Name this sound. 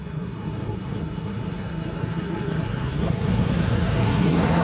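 traffic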